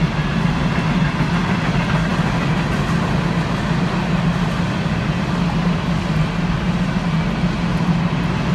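CSX coal hopper cars of a freight train rolling past, their steel wheels on the rails making a steady noise.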